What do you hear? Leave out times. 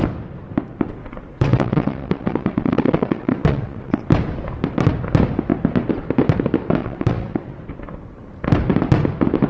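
Fireworks finale.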